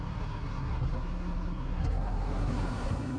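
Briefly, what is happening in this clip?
Vehicle engine running steadily at a held speed.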